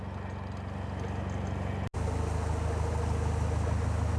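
Narrowboat's diesel engine running steadily, with a brief break about two seconds in, after which it is a little louder.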